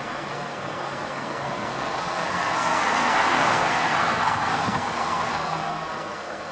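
A car passing along a wet street: tyre hiss swells to a peak about halfway through and fades away again, over steady traffic noise.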